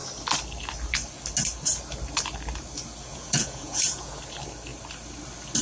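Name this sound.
strainer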